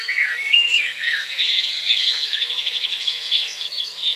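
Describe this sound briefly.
A dense chorus of many small birds chirping at once, a steady tangle of short overlapping chirps.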